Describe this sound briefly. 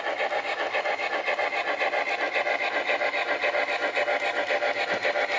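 Bachmann USRA 4-6-2 model steam locomotive running, a fast, even chuffing rhythm.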